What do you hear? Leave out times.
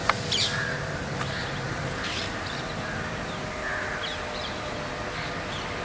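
Crows cawing again and again over the steady low hum of a slowly approaching WAP-4 electric locomotive.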